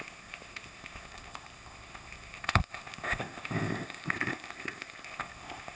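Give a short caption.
Seawater sloshing and gurgling around a camera in a waterproof housing as it bobs at the surface and dips under, heard muffled, with irregular knocks and splashes.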